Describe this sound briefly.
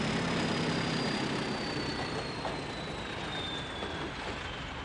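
Preserved British Rail diesel locomotives hauling passenger coaches past, engines running steadily under load.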